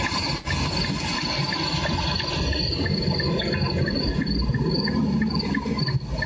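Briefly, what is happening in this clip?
A high, thin chirp repeating evenly throughout, insect-like, over a steady low rumble with scattered clicks.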